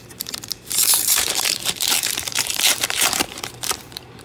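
Pokémon trading card booster pack wrapper being torn open and crinkling: a dense run of crackles that starts about a second in and lasts about two and a half seconds.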